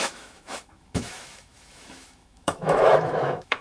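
Handling noise of a pop filter being clamped onto a microphone stand and swung into place in front of the mic: a string of separate clicks and knocks, then a louder rubbing scrape about three seconds in.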